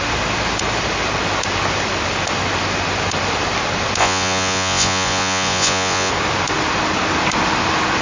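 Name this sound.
ticking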